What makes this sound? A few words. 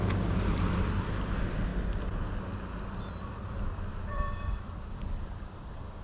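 wind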